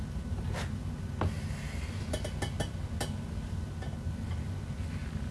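Hands working at the plastic rear hatch lid of an RC jetboat, making scattered small clicks and taps. The sharpest click comes about a second in, and a quick run of ticks follows a second later. A steady low hum runs underneath.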